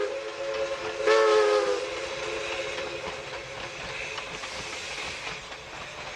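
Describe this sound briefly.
Steam locomotive whistle blowing a chord of several tones: one long blast.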